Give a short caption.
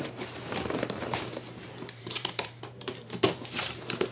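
Yellow utility knife cutting packing tape along the edge of a cardboard box.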